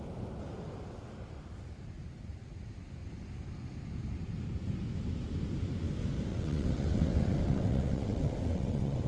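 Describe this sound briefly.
Ocean surf breaking on the shore and washing up the beach: a continuous rushing that swells and fades in slow surges, with three louder breakers. Wind rumbles on the microphone.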